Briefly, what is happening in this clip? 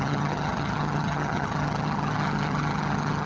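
Toyota forklift's engine running at a steady speed, heard close up from the machine itself, as the forklift reverses slowly out of a shipping container.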